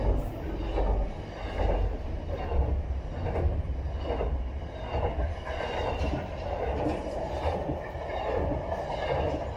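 Container freight train wagons rolling past at close range: steady rumble with the steel wheels clattering on the track in a rhythm of about one beat a second as each bogie passes. A faint high wheel squeal runs over it.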